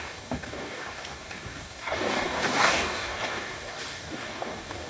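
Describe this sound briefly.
Water splashing around a kayak during an Eskimo roll.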